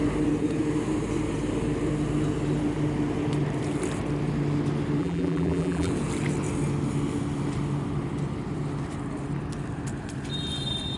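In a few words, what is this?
engine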